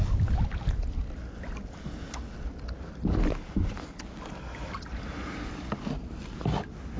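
Kayak paddling on calm canal water, with a few sharp knocks: the loudest about three seconds in, a second half a second later, and another near the end.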